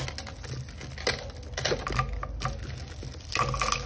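Tangled costume-jewellery necklaces, metal chains with glass and plastic beads, clicking and rattling against each other as they are lifted and pulled apart by hand. The clicks are scattered and irregular, with the loudest cluster near the end.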